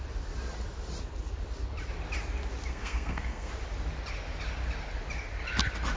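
Several short bird calls, crow-like, from about one and a half seconds in, the strongest near the end, over a steady low rumble.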